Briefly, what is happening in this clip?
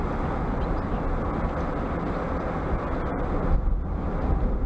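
Steady road and engine noise inside a moving car's cabin, strongest in the low end.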